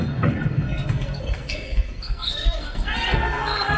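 Indoor handball game: the ball bouncing on the court floor, shoes squeaking, and players and spectators calling out, all echoing in a large sports hall.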